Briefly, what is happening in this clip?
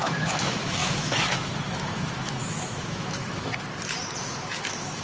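Dry leaf litter crackling and rustling in a few sharp snaps as macaques scramble and grab over it, over a steady low hum.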